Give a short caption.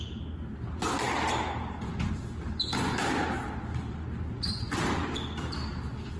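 Squash rally.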